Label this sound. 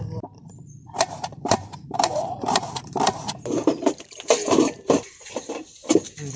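knife chopping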